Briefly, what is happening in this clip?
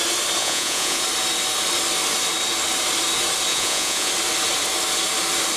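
Tefal Prep'line electric hand mixer running, its beaters whipping hot sugar syrup and gelatin at low speed.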